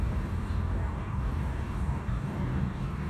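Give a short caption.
Outdoor background: a steady low rumble of distant traffic, with no clear event standing out.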